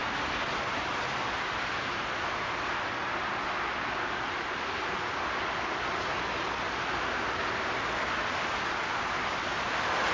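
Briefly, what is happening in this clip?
Jet engines of a Boeing 787-8 airliner on landing approach.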